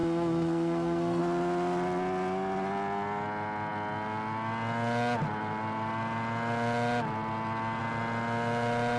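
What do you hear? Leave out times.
Honda CBR600RR's inline-four racing engine at high revs, heard from on board. Its pitch swings down and climbs back up again and again, with short sharp breaks in the note several times at gear changes.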